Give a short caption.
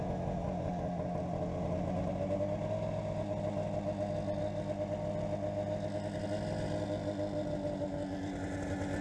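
Arctic Cat Jag 440 Deluxe snowmobile's two-stroke engine running under way.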